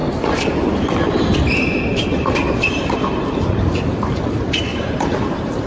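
Tennis warm-up rally on a hard court: sharp racket strikes and ball bounces at an uneven pace, with a few short high squeaks from shoes on the court, over a murmuring crowd.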